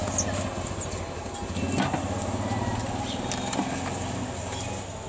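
A motor vehicle engine running close by, a steady low hum that fades away near the end, with one sharp knock about two seconds in.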